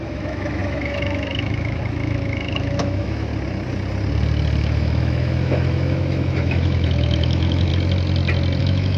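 Loaded dump truck's diesel engine pulling away and climbing a dirt slope, a steady low engine note that grows louder and heavier about halfway through as it works uphill under load.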